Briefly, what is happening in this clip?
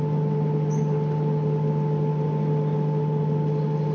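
Canal tour boat's motor running with a steady, unchanging low hum.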